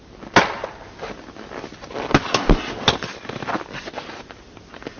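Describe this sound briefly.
A series of sharp, irregularly spaced cracks and knocks.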